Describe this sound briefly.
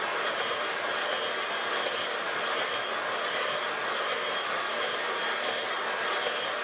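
Handheld hair dryer blowing steadily with a faint whine, drying wet watercolour paint.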